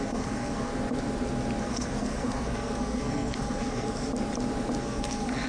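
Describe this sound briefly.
Close-up chewing of a soft filled donut with the mouth closed.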